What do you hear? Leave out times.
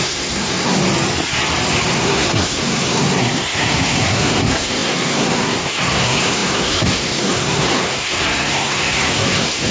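Carpet-cleaning extraction wand hissing steadily with suction and spray as it is drawn across the carpet.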